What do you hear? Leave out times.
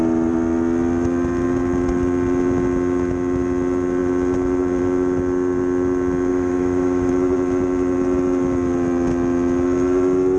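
A 300-class racing motorcycle's engine, heard from the bike itself, running at high revs under load.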